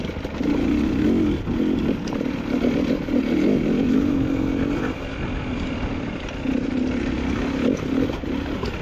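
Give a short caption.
Motorcycle engine under ride.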